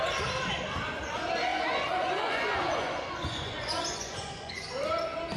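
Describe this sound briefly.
Basketball being dribbled on a hardwood gym floor during a game, with the constant chatter and shouts of spectators and players echoing in a large hall.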